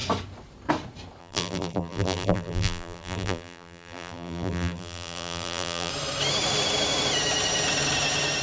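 Knocks and clatter of a copper pipe being worked through a hole in a wooden wall. Then, in the second half, a power drill runs steadily, its whine stepping down in pitch partway through.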